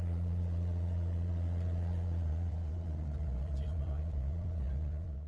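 Cessna 182's piston engine and propeller running steadily at low power while the aircraft taxis, heard from outside under the wing as a steady low drone. It cuts off just before the end.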